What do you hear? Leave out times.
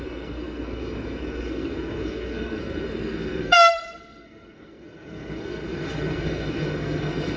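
A train approaching and growing louder.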